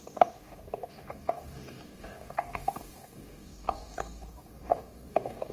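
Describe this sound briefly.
Pit bull chewing on a spiky rubber ball toy: irregular short squeaks and clicks of the rubber under its teeth, coming in quick clusters.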